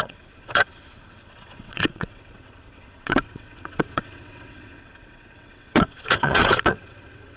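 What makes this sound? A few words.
motorcycle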